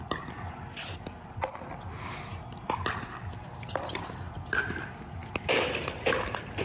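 Pickleball paddles striking a plastic pickleball in a rally: sharp pops at irregular spacing, roughly one a second, the loudest hit about five and a half seconds in.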